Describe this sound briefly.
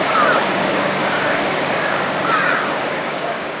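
Harbour ambience.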